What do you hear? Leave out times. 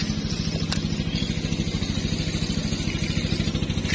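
Small boat engine idling steadily with a fast, even chug.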